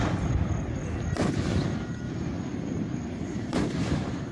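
Aerial firework shells bursting: three sharp booms, one just after the start, one about a second in and one about three and a half seconds in.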